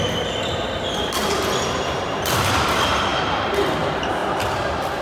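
Badminton shoes squeaking on a wooden court floor in short, repeated high squeaks during a rally, with a few sharp racket-on-shuttlecock hits.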